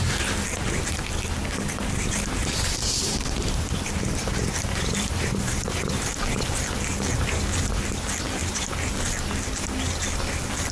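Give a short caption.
Blue point Siamese cat grooming itself right by the microphone, licking its paw with faint small wet clicks and brushes of fur.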